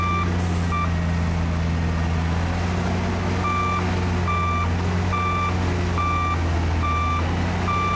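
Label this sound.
bulldozer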